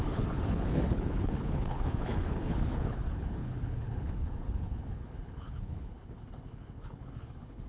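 Wind rushing over the microphone with road noise from a Yamaha R15 V3 motorcycle being ridden, without a clear engine note; it grows quieter about five and a half seconds in.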